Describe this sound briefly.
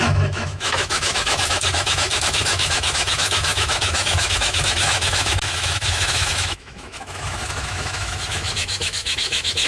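Flat steel file scraping back and forth over the wooden handle scales of a marking knife held in a vise, in quick repeated strokes.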